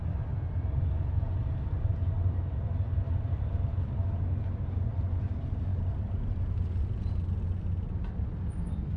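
Steady low rumble of wind buffeting the microphone and tyre noise while riding an e-bike, with a faint thin hum that fades out about halfway.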